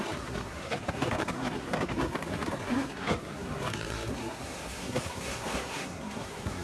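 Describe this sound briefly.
Dirt bike engines running close by, with heavy wind buffeting the phone microphone.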